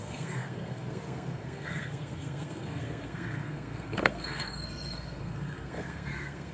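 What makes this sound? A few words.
crow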